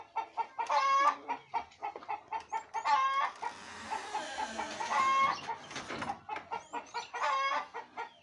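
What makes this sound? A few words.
chicken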